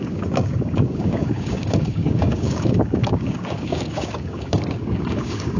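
Wind rumbling on the microphone of a kayak being paddled with a double-bladed paddle, with the water sounds of the paddle strokes and scattered sharp clicks several times a second.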